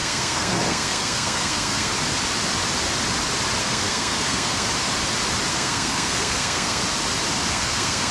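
Steady, even rush of waterfalls pouring into a pool.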